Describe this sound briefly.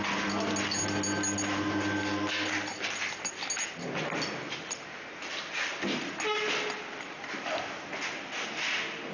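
Old freight lift.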